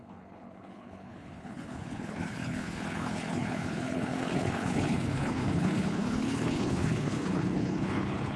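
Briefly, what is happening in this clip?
Motor vehicles passing on a highway.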